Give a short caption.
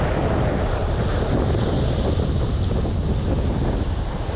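Strong wind buffeting the microphone over rough surf breaking and washing across a rocky shore. The noise is loud and steady.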